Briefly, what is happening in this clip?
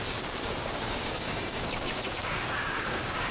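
Steady rush of a waterfall.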